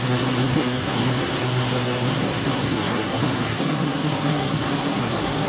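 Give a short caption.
Praga RN truck engine running steadily, with an even low hum that does not rise or fall.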